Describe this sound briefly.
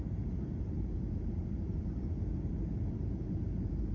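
Steady cabin noise inside a Boeing 737-800 descending for landing: the CFM56 turbofan engines and the airflow over the fuselage make an even, low rumble that does not change.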